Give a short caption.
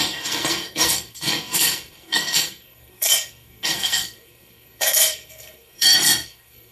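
Ice cubes clinking as they are picked up and dropped one by one into a hurricane glass: an irregular run of sharp clinks and knocks of ice against glass.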